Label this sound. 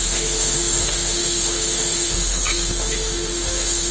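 frying food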